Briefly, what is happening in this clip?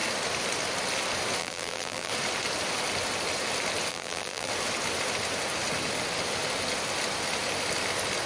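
Steady rain falling on trees and grass, an even hiss with no distinct drops standing out.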